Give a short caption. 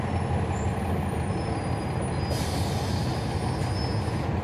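Cabin sound of a NABI 40-SFW transit bus with a Cummins ISL9 diesel engine running steadily, its ZF Ecolife transmission barely heard.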